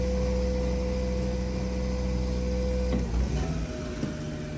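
Hydraulic outrigger leg of a 2008 GMC forestry bucket truck being raised: a steady whine over the engine running under hydraulic load. The whine stops a little over two and a half seconds in, leaving the engine running more quietly, and a sharp click follows near the end.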